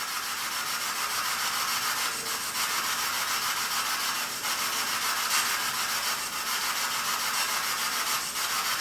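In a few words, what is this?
static hiss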